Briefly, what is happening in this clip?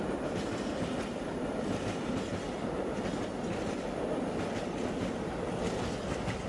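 Long freight train of open box wagons rolling past at close range: a steady rumble of steel wheels on the rails, with repeated clicks as the wheels cross the rail joints.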